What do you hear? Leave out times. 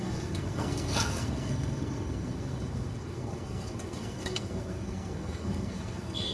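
Steady low rumble of road traffic, with a few short high beeps that sound like vehicle horn toots, and occasional sharp clicks as stiff tape strips and the metal guard are handled.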